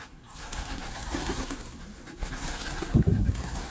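Domestic pigeons cooing, with a flutter of wings as a pigeon takes flight and a loud low thump a little after three seconds in.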